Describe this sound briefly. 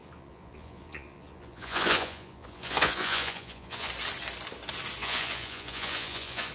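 A man blowing his nose into a paper tissue.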